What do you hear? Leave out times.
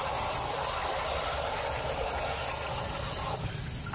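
A pressurised jet hissing steadily as it sprays over a bare, wet Proton Iswara engine block during cleaning, with a low steady hum underneath.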